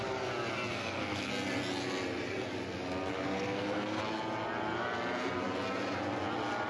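A pack of MotoGP race bikes, 1000 cc four-cylinder four-stroke engines, several at once, rising and falling in pitch as they brake, shift and accelerate through the corners. The engine notes overlap and get louder about three and a half seconds in, as more bikes arrive.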